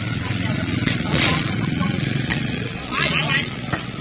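A ball struck once in a foot-volleyball rally, a single sharp thump about a second in, over the steady low hum of an idling engine, with brief voices.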